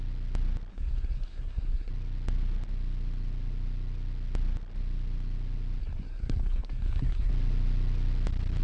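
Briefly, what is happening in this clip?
Steady low hum and hiss, like the worn soundtrack of old film.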